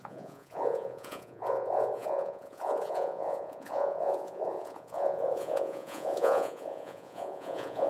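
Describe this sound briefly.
A dog eating from a stainless steel bowl: scattered clicks and clinks of food and tongue against the metal.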